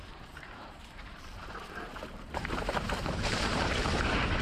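Wind rushing over the microphone and tyres rolling on a dirt trail as a mountain bike runs down a steep descent, the noise jumping much louder about two and a half seconds in as speed builds, with a few sharp clicks and rattles.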